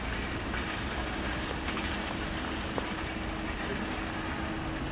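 Steady low rumble of city traffic, with a steady hum that comes in about a second in and a few faint clicks.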